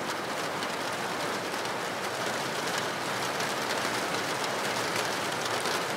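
Soft, steady rainfall: an even, unbroken hiss of rain.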